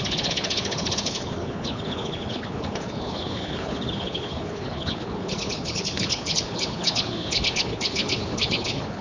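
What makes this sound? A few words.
bird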